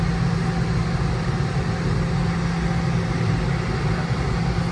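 Cabin noise of a Boeing 717 taxiing with its Rolls-Royce BR715 turbofans at idle, before the takeoff spool-up: a steady low hum with an even rush of air above it.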